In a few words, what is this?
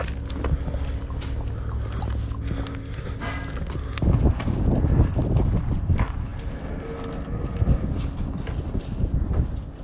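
cow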